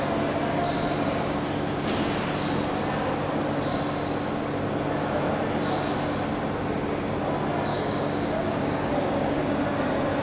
Inside the Ribeira Market, people, space resonance, vegetables and food chopping